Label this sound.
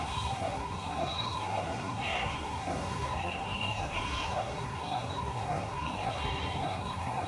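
siren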